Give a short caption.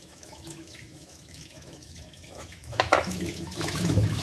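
Tap water running into a stainless-steel sink while raw chicken pieces are rinsed and rubbed by hand over a plastic bowl.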